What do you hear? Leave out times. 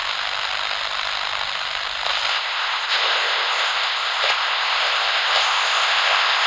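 Radio static: a steady hiss with crackles and pops.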